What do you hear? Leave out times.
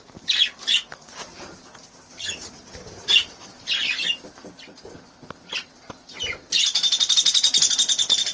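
Budgerigars chirping and chattering in short, high-pitched bursts, with wings fluttering.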